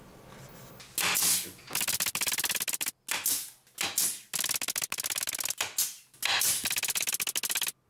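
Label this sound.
nail gun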